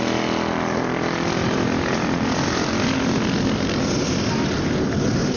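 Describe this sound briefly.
Predator 212 single-cylinder four-stroke kart engines racing.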